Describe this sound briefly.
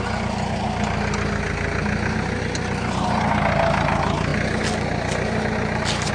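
Tractor engine running steadily under load as it pulls a disc plough through the soil, its pitch wavering slightly and the sound slowly fading as the tractor moves away.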